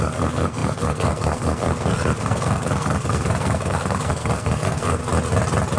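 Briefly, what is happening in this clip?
Naturally aspirated 632ci aluminum big-block Chevy V8 running at a steady idle through open chrome headers, a loud rumble of rapid firing pulses. It is a test run after the oil milkshake was cleared and broken valve springs were replaced.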